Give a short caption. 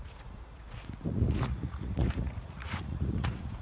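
Footsteps crunching across a gravel yard, a steady series of short scuffs.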